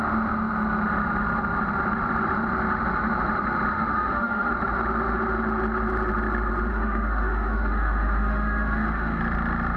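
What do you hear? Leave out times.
Sport motorcycle engine running at a steady road speed, heard through a heavy rush of wind over the microphone.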